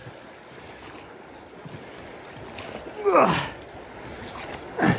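Steady rush of river water around a drifting boat, with two short pitched squeaks, the first falling in pitch, about three and five seconds in.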